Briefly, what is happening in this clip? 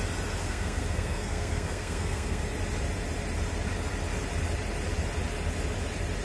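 Steady low rumble of a freight train's open wagons rolling slowly past.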